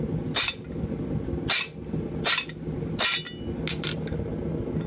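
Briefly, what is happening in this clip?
Hand hammer striking hot steel while forging a pipe tomahawk head.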